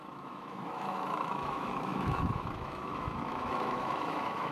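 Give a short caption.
Oreck Orbiter orbital floor machine running steadily as it scrubs carpet with a bonnet pad.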